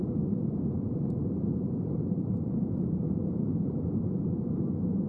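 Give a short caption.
Steady cabin noise inside an Airbus A320neo on descent: a deep, even rush of airflow and Pratt & Whitney PW1100G geared-turbofan engines, heard from a window seat over the wing.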